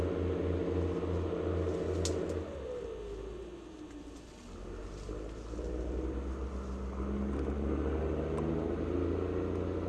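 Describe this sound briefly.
Boat engine running with a steady, throbbing note.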